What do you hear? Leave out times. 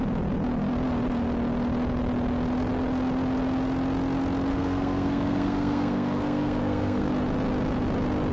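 Briggs & Stratton LO206 single-cylinder four-stroke kart engine running hard at racing speed, heard from the driver's seat with wind noise. Its pitch climbs slowly along the straights and falls briefly when the throttle is lifted for corners.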